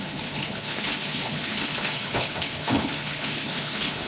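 Chopped cabbage and other vegetables sizzling steadily as they fry and are stirred in already-hot oil in a frying pan, with two short knocks partway through.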